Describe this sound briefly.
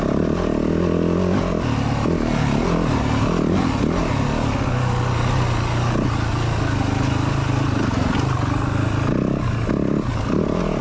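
Yamaha WR450F's single-cylinder four-stroke engine running under a rider on an off-road trail, its revs rising and falling with the throttle. Scattered knocks and clatter come through from the bike over rough ground.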